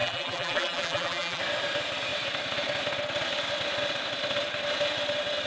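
Bench resaw (homemade table saw) ripping a wooden plank lengthwise: the spinning blade gives a steady whine over the noise of the cut.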